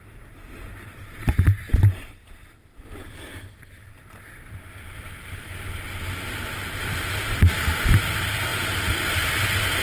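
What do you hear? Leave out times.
Rushing noise of a snowboard run heard on an action camera.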